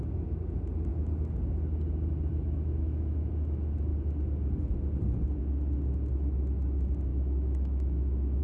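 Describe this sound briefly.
Steady low rumble of road and engine noise from a car moving along a highway, heard from inside the car.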